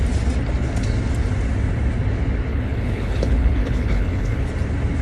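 Steady low rumble of a car running, heard from inside the cabin, with a few light clicks: one at the very start, one midway and a small cluster near the end.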